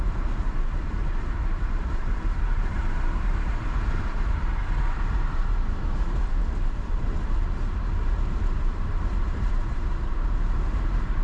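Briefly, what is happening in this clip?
Steady road noise of a car cruising at highway speed, heard from inside the cabin: an even, deep hum of tyres and engine that holds unchanged throughout.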